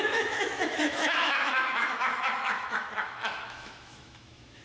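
Several people laughing together, the laughter dying away near the end.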